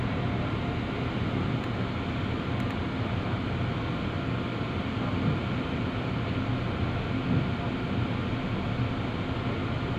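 Small passenger ferry's motor running steadily under way: a constant low drone over a noisy hiss of water and air.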